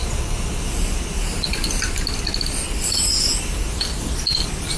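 Mostly quiet, with a faint short hiss from an aerosol spray-paint can, then a few sharp clicks near the end.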